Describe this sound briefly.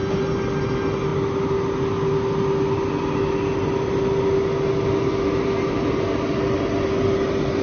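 Indian Railways WAG-12B twin-section electric freight locomotive passing slowly, with a steady humming tone from its electrics over the rumble of wheels on the rails.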